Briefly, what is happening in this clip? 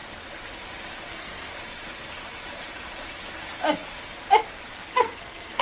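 Sweet-spicy broccoli-tofu sauce simmering in a wok, a steady soft hiss.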